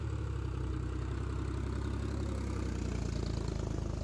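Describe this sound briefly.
John Deere tractor's diesel engine running steadily as the tractor pulls through the field on cage wheels.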